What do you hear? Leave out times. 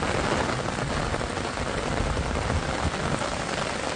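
Heavy rain falling steadily, the drops hitting the fabric umbrella held just over the microphone.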